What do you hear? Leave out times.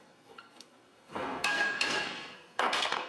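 Small hammer striking a rusted, seized VW Variant brake drum in quick runs of blows, the drum ringing after each hit, with a screwdriver wedged in to lever it off: working loose a drum stuck fast to its brake linings. A few single taps come first.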